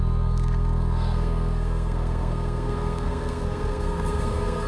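A low, steady droning hum with a fast pulsing rumble underneath and several held tones over it, with a sharp click right at the start.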